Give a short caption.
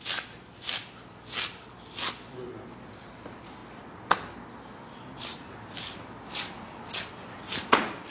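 Wet onggi clay being beaten and packed onto a tall clay mound.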